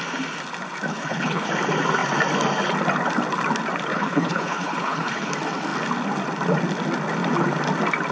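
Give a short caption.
Scuba regulator breathing underwater.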